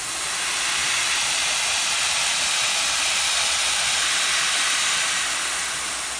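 Air-driven mist coolant sprayer hissing steadily as it blows coolant mist onto the cut.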